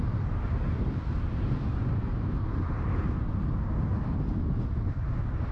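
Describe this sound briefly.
Street traffic passing, with a steady low rumble of wind on the microphone; several vehicles swell by one after another.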